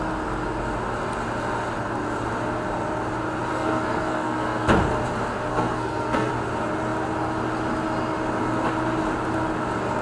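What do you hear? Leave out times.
John Deere backhoe loaders' diesel engines running steadily at a constant pitch while digging.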